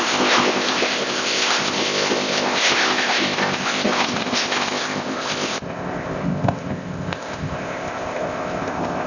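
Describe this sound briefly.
Tornado wind: a loud, continuous rush buffeting the microphone, with scattered sharp knocks.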